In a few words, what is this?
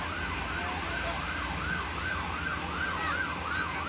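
siren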